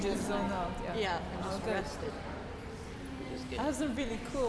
Exploring a space with strange sounds
Columbus, OH, USA